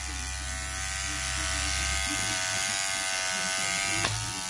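Electric toothbrush running with a steady buzz, with one short tick about four seconds in.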